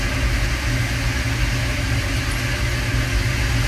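A steady low mechanical hum with no breaks or changes.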